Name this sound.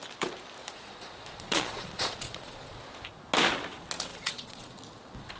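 ice impact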